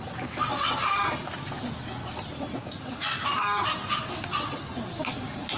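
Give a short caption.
Chickens clucking in short calls several times. In between, a few sharp clicks as a knife cuts into the eggshells.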